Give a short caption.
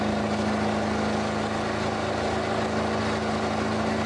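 Ford F-250 turbo diesel pickup, exhausting through bed-mounted stacks, held at steady high revs in a long stationary burnout with its rear tyres spinning and smoking on the pavement.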